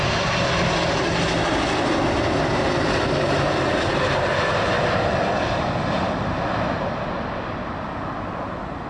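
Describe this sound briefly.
British Airways Boeing 777-200 landing low overhead.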